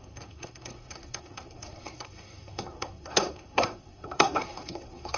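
Scattered clicks and knocks as a three-way light switch and its wires are handled against a metal electrical box, with a few louder knocks in the middle.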